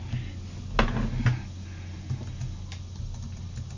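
Computer keyboard being typed on: a few separate key clicks, the two loudest about a second and one and a half seconds in, then lighter, sparser taps, over a steady low hum.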